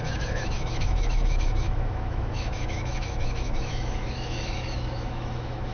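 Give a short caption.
A steel kitchen knife blade being stroked back and forth on a wet 800-grit Naniwa Chosera splash-and-go water stone: a repeated rasping scrape of steel on stone as the edge is ground.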